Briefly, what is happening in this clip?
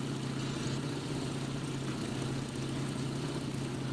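Small radial aircraft engine with a propeller, running steadily at idle with a deep, even hum that never revs up.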